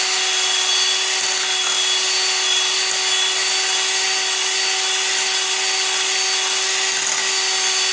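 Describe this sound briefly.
Aceline electric hand mixer running steadily, its beaters whisking eggs in a glass bowl into a light foam.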